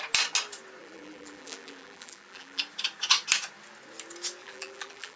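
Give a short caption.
Steel bar clamps and iron wagon fittings being handled and tightened.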